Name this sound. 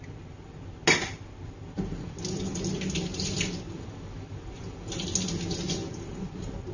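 vegetable peeler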